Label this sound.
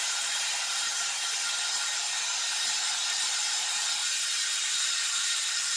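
circular saw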